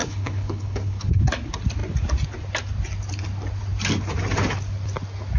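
Light scattered ticking of feet and claws on wooden deck boards, with a low thump just over a second in. About four seconds in, a brief rushing flutter of a mallard hen flapping her wings.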